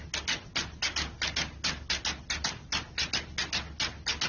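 Rapid, slightly irregular clicking, about five or six sharp clicks a second, over a low steady hum.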